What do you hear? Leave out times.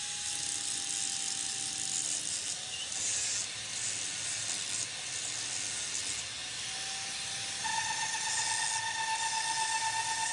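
Workshop tool noise: hissing and scraping over a faint steady whine.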